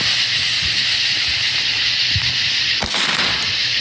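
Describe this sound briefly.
A reloadable artillery-shell firework's fuse hissing and spitting sparks.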